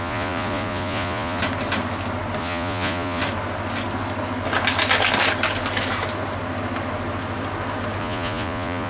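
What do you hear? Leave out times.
Ground pork simmering in a brothy sauce in a frying pan, bubbling and crackling steadily.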